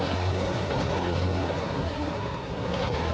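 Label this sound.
tractor engine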